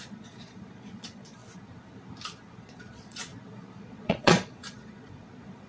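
Kitchen knife scoring and prying the skin of a green plantain: a few short scrapes and clicks spread apart, with one much louder knock about four seconds in.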